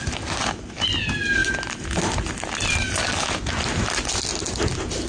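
Clear plastic jewelry bag crinkling and crackling as fingers work at opening it. A kitten mews a few times in short, high, falling cries.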